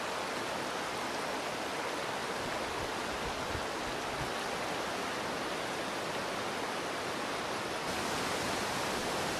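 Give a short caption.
Steady, even rush of the Reekie Linn waterfall, swollen in spate.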